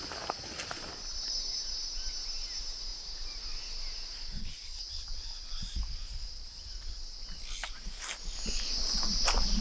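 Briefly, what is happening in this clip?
A steady high insect chorus.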